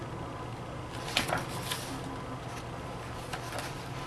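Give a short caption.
Pages of a thick paper photo book being turned by hand.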